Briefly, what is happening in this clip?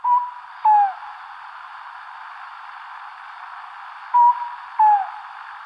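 Owl hooting.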